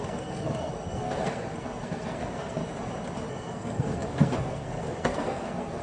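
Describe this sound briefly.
R42 subway car running along open track, heard from inside the front car: a steady rumble of wheels on rail, with clacking from the wheels and a few sharp knocks.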